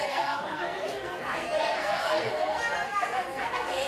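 Several people talking over one another in a large room, a lively group chatter with no single clear voice.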